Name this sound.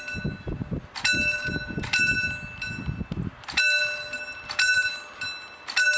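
crossing bell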